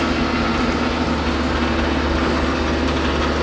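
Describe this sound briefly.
A Mahindra tractor's diesel engine running steadily, heard from inside the cab.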